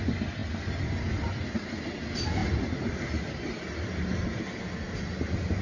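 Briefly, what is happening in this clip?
Kansas City Southern freight train's locomotive horn sounding a grade-crossing warning in separate blasts.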